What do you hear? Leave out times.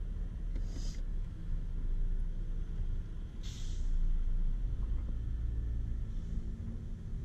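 Low vehicle rumble inside a car.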